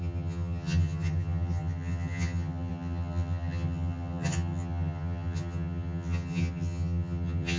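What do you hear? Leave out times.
Small plastic clicks and taps from handling an Apple Pencil and its plastic blister card of replacement tips.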